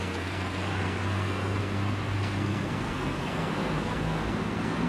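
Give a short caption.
Road traffic: car and bus engines running, idling and pulling away.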